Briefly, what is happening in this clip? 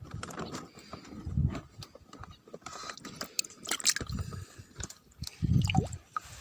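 Muffled rubbing and knocking of a hand against the phone as it handles a basin, with scattered small clicks.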